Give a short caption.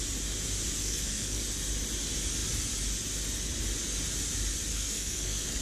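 Compressed-air spray gun spraying car paint: a steady hiss of air and atomised paint.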